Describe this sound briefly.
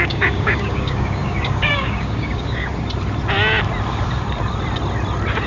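Birds honking in short repeated calls.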